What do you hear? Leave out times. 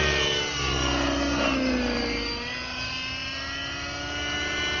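Hirobo Shuttle Sceadu radio-controlled helicopter flying, its small glow engine and rotors running with a steady whine.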